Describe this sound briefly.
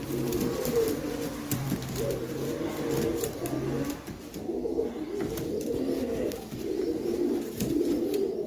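Several domestic double-crested pigeons cooing, their low calls overlapping one another without a pause.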